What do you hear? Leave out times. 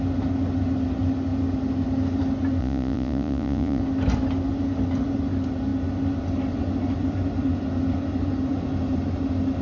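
Hyundai 220-class crawler excavator's diesel engine and hydraulics running steadily under load with a constant hum while the bucket digs into a dirt hillside.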